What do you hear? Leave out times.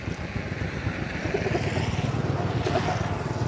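Motorcycle engine idling with a steady low rumble.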